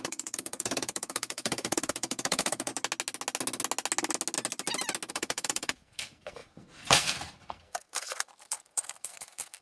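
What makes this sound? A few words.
angle grinder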